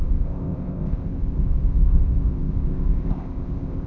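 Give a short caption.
Diesel engine and drivetrain of a Hino Blue Ribbon City (KL-HU2PMEK) city bus heard from inside while it drives, a steady low rumble.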